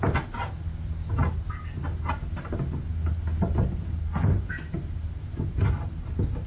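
Fingers pressing and working a strip of softened moldable plastic putty against a hollow plastic blow-mold shell: scattered soft clicks and taps, with one louder tap a little past halfway, over a low steady hum.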